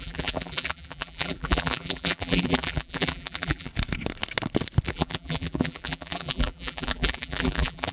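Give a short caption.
Foil sachet crinkling and crackling continuously as hands squeeze and shake it over a cup of cereal.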